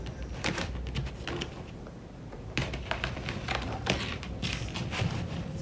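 Hands handling art materials on a tabletop, including turning the board that holds the artwork: faint scattered taps, clicks and rustles, a few about a second in and a busier run from about three seconds in.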